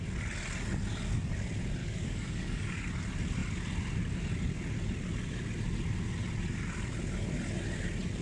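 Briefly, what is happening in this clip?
RENFE class 321 ALCo diesel locomotive working hard up a gradient, its engine a loud, steady din heard from a window of the train, with heavy wind noise on the microphone.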